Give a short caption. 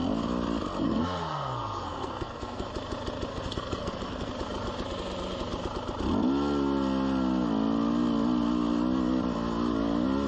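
Two-stroke KTM enduro dirt bike engine under way on a trail.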